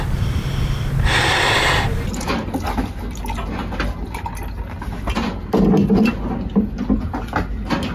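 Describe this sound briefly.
A person blowing air by mouth into the valve of an inflatable pool float.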